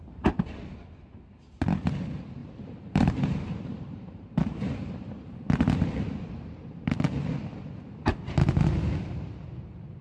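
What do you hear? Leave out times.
Aerial firework shells from a Senatore Fireworks display bursting in steady succession.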